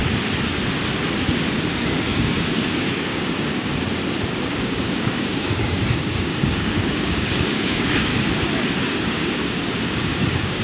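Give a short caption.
Ocean surf breaking on the shore as a steady rush, with wind rumbling on the microphone.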